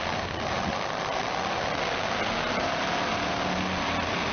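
Demolition derby cars' engines running steadily as a dense, even drone with a few faint knocks.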